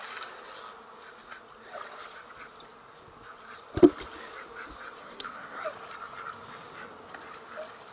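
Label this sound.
goose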